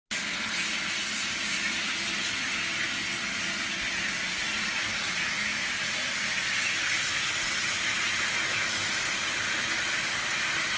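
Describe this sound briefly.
Water running steadily into a bath, a continuous rush that swells a little at times.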